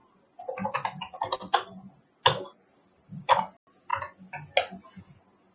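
Computer keyboard typing: a quick, uneven run of key clicks, then several single clicks spaced about half a second to a second apart.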